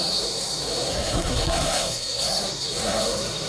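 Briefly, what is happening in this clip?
FPV quadcopter's 2207 brushless motors and propellers whining, the pitch rising and falling with the throttle.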